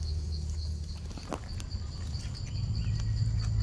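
Mushroom-picking handling noise in dry leaf litter, with one sharp click or snap about one and a half seconds in. A faint, steady, high insect drone continues underneath.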